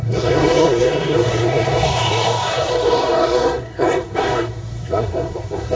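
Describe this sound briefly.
Diesel freight locomotive's air horn sounding for a road crossing.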